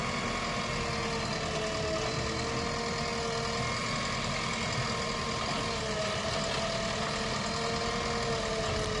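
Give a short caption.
JCB 3DX backhoe loader working.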